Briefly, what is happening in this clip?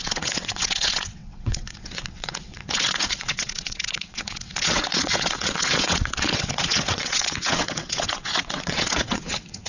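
Foil trading-card pack wrapper being torn open and crinkled by hand, in repeated bursts of crackling.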